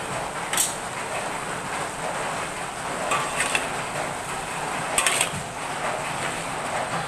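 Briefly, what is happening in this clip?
Metal spatula scraping and clinking against an aluminium wok while stir-frying vegetables.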